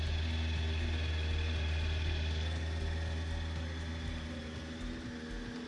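Yamaha FZS1000 Fazer's inline-four engine idling steadily through its stock exhaust silencer, growing a little quieter over the last few seconds.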